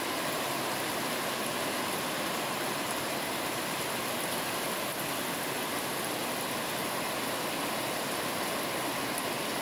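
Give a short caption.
Heavy rain falling steadily on garden foliage, with water streaming off a roof edge.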